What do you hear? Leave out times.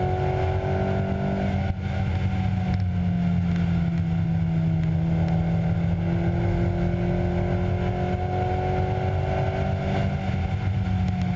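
Car engine running hard on a race track, heard from onboard over road and wind noise. Its pitch climbs slowly, falls away, holds steady.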